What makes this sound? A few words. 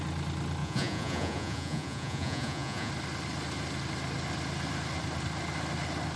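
tractor engine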